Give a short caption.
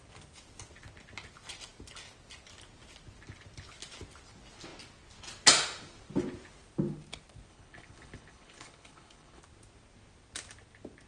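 Computer keyboard being typed on in scattered runs of soft clicks.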